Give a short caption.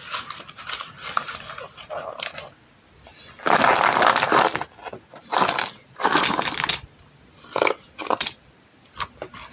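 Cardboard jigsaw puzzle pieces tipped out of their box onto a mat, rustling and clattering.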